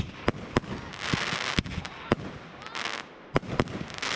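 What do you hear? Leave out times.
Fireworks display.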